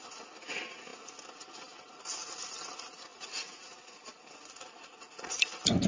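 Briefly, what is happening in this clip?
Light splashing and dripping of milk in a large aluminium pot as a hand works in it, with scattered short crackles.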